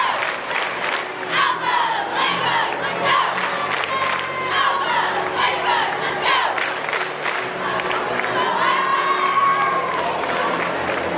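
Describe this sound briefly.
Basketball crowd in an arena cheering and yelling, with many hands clapping throughout.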